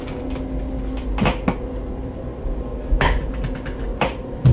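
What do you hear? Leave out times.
A handful of sharp clicks and snaps from handling a retail trading-card box and its card packs.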